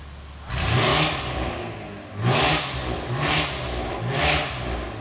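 Porsche Panamera's engine breathing through a newly fitted Fi Exhaust full-system exhaust, idling and then revved about five times from about half a second in. Each rev rises and falls quickly, and the first is the longest.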